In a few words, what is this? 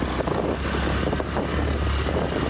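motorcycle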